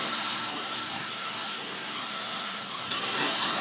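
Low steady hiss of room tone, with a few faint light ticks near the end as a thick trading card is handled and set down on a table.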